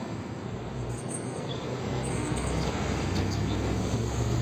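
Street traffic with a car-carrier truck's diesel engine running steadily as it drives past: a low engine hum under road noise, growing a little louder partway through.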